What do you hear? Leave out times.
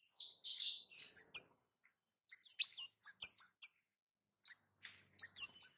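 Orange-headed thrush (kemade) singing.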